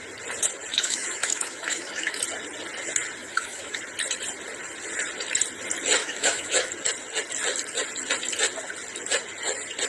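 Close-miked sounds of a person eating rice and curried chicken by hand: wet chewing and lip-smacking, with fingers squelching rice in gravy. The sound is a run of many irregular clicks and smacks.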